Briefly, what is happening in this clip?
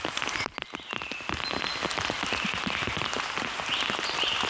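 Rain falling in woodland: drops tapping irregularly and sharply on close leaves and surfaces over a soft hiss.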